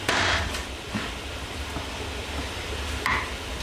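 Kitchen knife cutting squirrel meat on a wooden cutting board: a sharp chop with a short scrape about a third of a second in, then a lighter knock, over a steady low rumble.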